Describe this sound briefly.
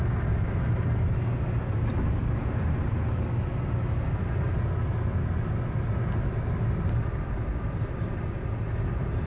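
Steady drone of a car cruising at highway speed, heard from inside the cabin: a low engine and tyre rumble on the road surface, with a few faint ticks.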